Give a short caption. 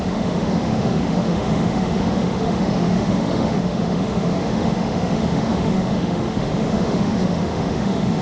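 Steady low hum and hiss of a vehicle cabin, the engine idling with the car stopped.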